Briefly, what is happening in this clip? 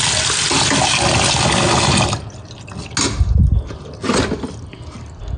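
Tap water running onto boiled rice in a steel colander pot in a stainless sink while a metal spoon stirs it, rinsing off the starch.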